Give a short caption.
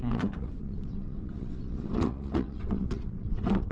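A truck's plastic battery box cover being unlatched and worked loose by hand: a series of sharp clicks and knocks, over a steady low hum.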